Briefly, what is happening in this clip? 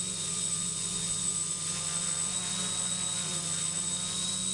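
Quadcopter's electric motors and propellers running steadily in flight in self-level mode: a continuous high whine over a lower hum, its pitch wavering slightly as the motor speeds shift.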